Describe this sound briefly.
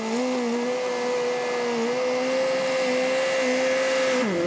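Small crawler bulldozer's engine running as it pushes a blade-load of dirt.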